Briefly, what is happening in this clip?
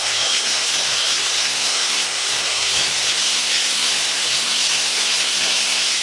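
Waterfall pouring into a rock pool: a loud, steady rush of falling and churning water.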